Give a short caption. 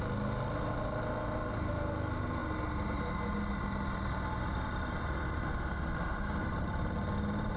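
Motorcycle engine running steadily at a low road speed, its pitch rising and falling a little with the throttle.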